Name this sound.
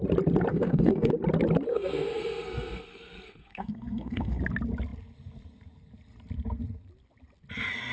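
water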